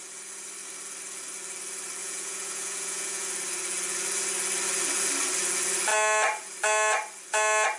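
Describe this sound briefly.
Fire alarm horn sounded in short, loud blasts grouped in twos and threes: the audible code pulsed by a 1960s Standard Electric (Edwards) BC-1250 coded pull station's clockwork mechanism.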